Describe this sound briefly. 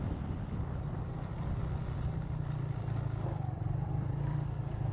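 Motorcycle engine running steadily under way, a low continuous drone whose pitch rises and falls slightly.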